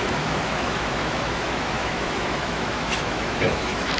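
Steady background hiss of recording noise, even across the range, in a pause between a man's words.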